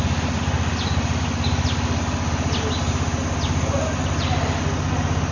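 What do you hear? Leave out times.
A steady low mechanical hum, with scattered light clicks and knocks and a few faint high chirps.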